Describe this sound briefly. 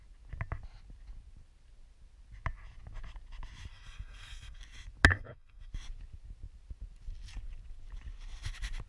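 Handling noise from a camera held close in the hand: a steady low rumble with scattered sharp clicks and a few stretches of soft rustling.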